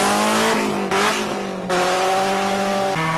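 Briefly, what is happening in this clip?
Competition cars' engines revving hard and accelerating away under full throttle, several cars one after another. The engine note climbs and drops back again and again through the gear changes.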